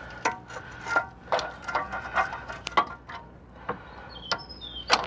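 A rubber exhaust hanger, sprayed with WD-40, squeaks and creaks as it is levered off its steel hanger with grips, amid a string of small metal clicks and knocks. There is a short high squeal near the end.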